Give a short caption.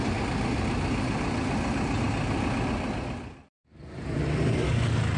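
Street ambience dominated by a motor vehicle's engine running steadily.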